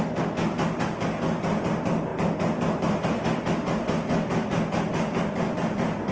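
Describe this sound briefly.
Trumpf TruMatic 2020R CNC turret punch press punching sheet metal.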